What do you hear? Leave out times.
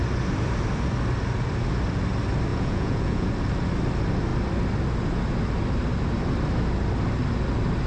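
Ikarus C42 ultralight's Rotax engine and propeller running steadily in flight, heard from inside the cockpit.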